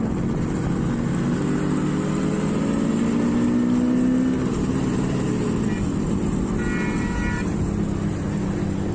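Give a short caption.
Yamaha Rajdoot RD 350's air-cooled two-stroke twin riding alongside.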